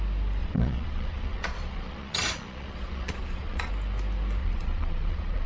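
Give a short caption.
Kitchen utensils and dishes knocking and clinking.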